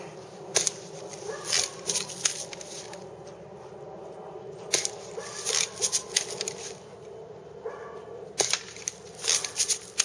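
Daisy lever-action BB gun being cocked and fired several times: clusters of sharp clicks and snaps with pauses between them, over a steady low hum.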